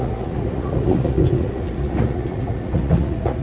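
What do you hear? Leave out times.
Inside a 189-series express electric motor car, the MT54 traction motors and gearing give a whine that falls in pitch as the train slows. Under it runs a steady rumble from the wheels, with scattered clicks as the wheels pass over rail joints.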